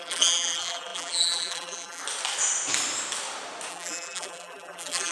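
Reverberant sports-hall background during table tennis play: scattered short clicks of balls and brief high squeaks, typical of shoes on the hall floor, coming from other tables.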